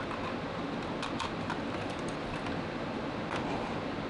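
A few small plastic clicks and taps over faint room hiss as a handheld trackball mouse is handled and its charging cable's plug is pushed in, the sharpest click about three and a half seconds in.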